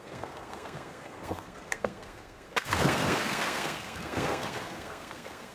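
Sea water splashing and sloshing as a scuba diver wades out from the shore, with a few light clicks in the first seconds. The loudest splashing comes about three seconds in and dies down over the next second or two.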